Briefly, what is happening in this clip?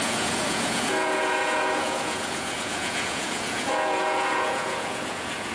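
CSX GE diesel locomotives pulling a double-stack intermodal train across a steel girder bridge, their engine drone growing louder as they pass.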